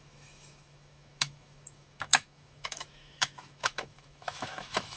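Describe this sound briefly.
Scattered light plastic clicks and taps of stamping supplies being handled: an acrylic stamp block and ink pad cases picked up, opened and set down on the craft mat.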